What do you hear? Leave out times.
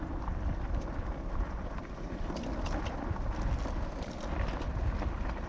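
Riding a Citycoco-type electric scooter.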